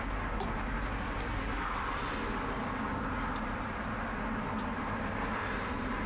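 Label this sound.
vehicle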